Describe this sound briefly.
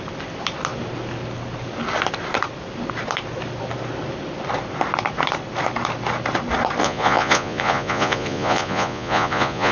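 Folded paper of an origami Venus flytrap crinkling and crackling as its side tabs are pulled and pushed to work the mouth open and shut. The crisp crackles come in irregular clusters, with short pauses between them.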